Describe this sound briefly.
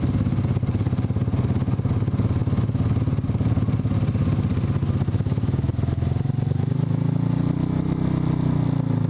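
Off-road vehicle engine running steadily while under way.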